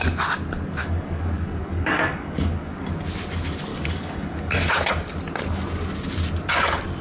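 Spice jars of black pepper and then adobo seasoning shaken over raw fish fillets in a bowl: about five short rattling shakes, spaced out, over a low steady hum.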